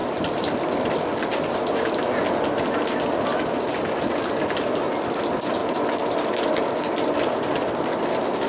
Fitness Center, Ithaca, NY, USA - Ice melt (dpa stereo mix)
Ice droplets from the roof of the Fitness Center. Two sets of footsteps pass, one starting from the left and one starting from the right.
Recorded with two DPA 4060 lavaliers (spaced roughly 6m apart)